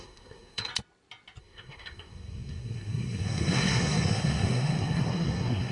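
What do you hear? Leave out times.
Portable propane camp-stove burner being lit: a few sharp igniter clicks.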